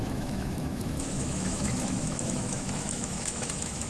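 Momo dumplings shallow-frying in hot oil in a wok: a steady sizzle full of small crackling pops that turns hissier about a second in.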